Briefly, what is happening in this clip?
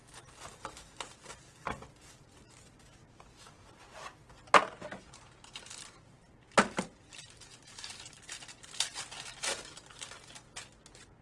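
Gold foil wrapper of a Panini Gold Standard basketball card pack being torn open and crinkled: scattered crackles.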